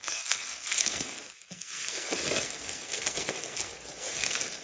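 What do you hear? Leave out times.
Plastic bubble wrap being unwrapped and crumpled by hand: continuous crinkling dotted with sharp crackles.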